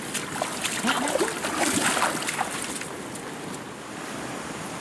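Shallow stream water running, with splashes of feet wading through the water in the first few seconds, giving way to a steadier rushing noise near the end.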